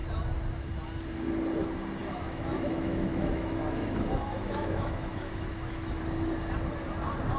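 Steady machine hum with a constant mid-low tone and a low rumble underneath, from the SlingShot ride's machinery while the rider waits in the seat.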